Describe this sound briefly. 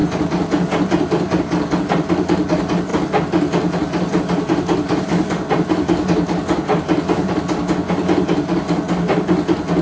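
CNY E900 computerized embroidery machine, casing open, stitching steadily in a post-repair test run: a rapid, even run of needle strokes.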